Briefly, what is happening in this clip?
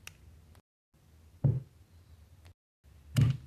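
Handling noise from unboxing a folding knife: light rustling of a cardboard box and papers, broken by about six separate knocks as objects are picked up and set down on a mat.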